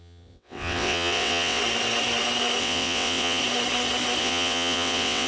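Ninja Auto-iQ countertop blender running at a steady pitch, blending soaked fenugreek seeds and their liquid into a smooth mixture. The motor sound cuts in abruptly just under half a second in, after a moment of quiet.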